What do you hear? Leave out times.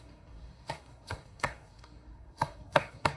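Chef's knife chopping cheongyang green chili pepper on a wooden cutting board.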